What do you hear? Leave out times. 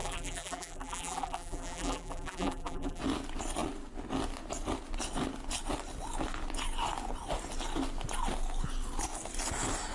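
Close-miked biting, crunching and chewing of hard frozen ice treats.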